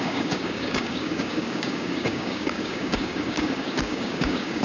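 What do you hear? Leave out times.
Rhythmic chopping.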